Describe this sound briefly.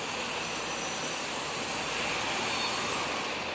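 Steady road traffic noise from city streets.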